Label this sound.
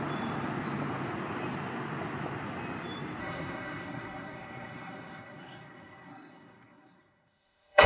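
vehicle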